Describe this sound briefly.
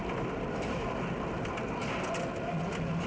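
Subway train running through the tunnel.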